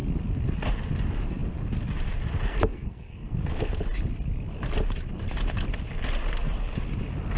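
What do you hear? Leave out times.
Wind buffeting the camera microphone over the rumble of knobby mountain-bike tyres rolling fast on a dirt and gravel trail, with frequent clicks and rattles from the bike over bumps.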